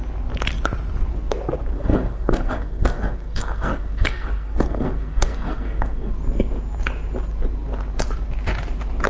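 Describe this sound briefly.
Close-miked biting and chewing of sesame-crusted round pastries with a soft creamy filling. Many small, crisp, irregular crunches follow one another quickly throughout.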